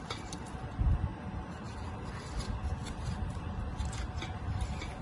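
Kitchen knife cutting watermelon held in the hand, the blade scraping and clicking through the rind and flesh, with a dull thump about a second in.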